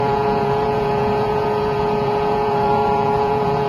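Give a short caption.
A steady hum made of several held tones, one clearly strongest.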